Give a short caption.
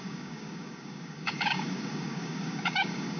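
Wild Merriam's turkey toms gobbling from the roost.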